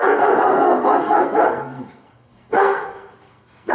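A dog barking: a rapid run of barks over about two seconds, then a single bark, and another short bark at the very end.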